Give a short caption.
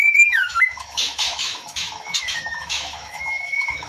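Female white-rumped shama calling: a few short whistled notes that slide down and up, with harsh rasping bursts in between.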